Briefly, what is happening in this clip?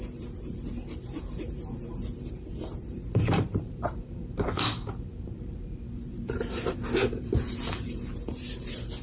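Kitchen handling sounds.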